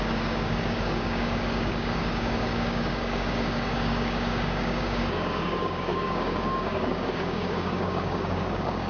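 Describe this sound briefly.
Branson 5025C tractor's diesel engine running at a steady speed while it powers the hydraulic timber crane loading logs.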